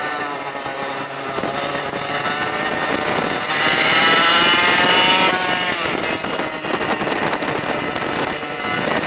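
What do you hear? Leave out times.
Onboard 100cc two-stroke kart engine at racing speed.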